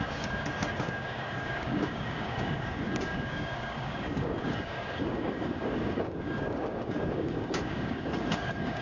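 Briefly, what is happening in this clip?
Union Pacific diesel locomotive hauling a train slowly, its sound sped up twenty times into a steady mechanical whirring drone with a few faint clicks.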